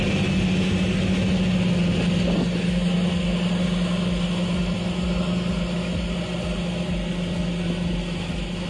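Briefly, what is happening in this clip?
John Deere 8430 tractor's 9.0-litre six-cylinder turbo-diesel running at full throttle under heavy load, pulling a 915 V-Ripper subsoiler through the ground.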